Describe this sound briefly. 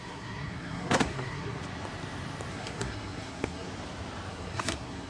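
Steady low rumble of distant road traffic, with a few light clicks scattered through it.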